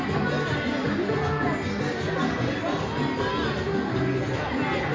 Auf der Sommerkirmes, die temporär auf einem Prakplatz im Zentrum der Stadt aufgebaut wird. Der Klang von zwei Fahrgeschäften und einigen wenigen Jugendlichen Besuchern.
At the summer fun fair, that is temporarily build up on a parking place in the center of the village. The sound of two different funfair attractions and some rare young visitors.
6 August 2012, 19:10